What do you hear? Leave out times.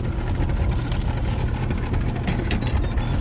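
Steady low rumble of the boat's motor idling, with a few light clicks as a tape measure is pulled out and laid down.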